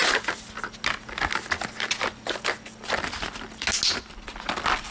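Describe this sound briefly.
Plastic blister packaging and cardboard backing of a washi tape set being crinkled and torn open by hand, in uneven spells of crackling and ripping.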